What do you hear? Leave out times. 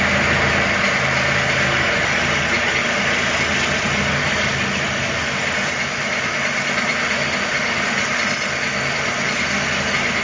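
Wood lathe running while a hand chisel cuts the spinning wooden blank: a steady scraping of steel on wood over the motor's hum.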